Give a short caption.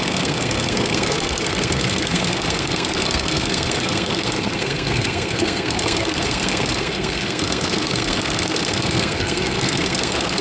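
Embroidery machine with a sequin attachment running, its needle stitching sequins onto fabric in a fast, steady mechanical clatter.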